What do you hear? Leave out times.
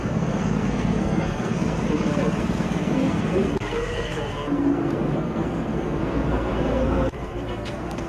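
Indistinct voices of several people talking over a steady low outdoor rumble.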